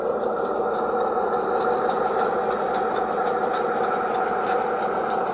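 A G scale GP9 model locomotive's onboard sound system playing a diesel engine idling steadily, with a faint regular ticking about three times a second.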